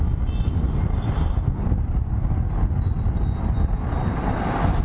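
Motorcycle being ridden through traffic: a steady low rumble of engine and wind buffeting the microphone.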